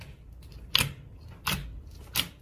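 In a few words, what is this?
slime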